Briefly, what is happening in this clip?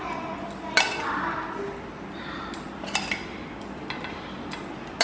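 Steel spoon clinking and scraping against a stainless steel bowl as it is dipped for melted butter.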